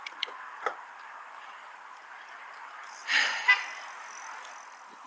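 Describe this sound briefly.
Bicycle on the move.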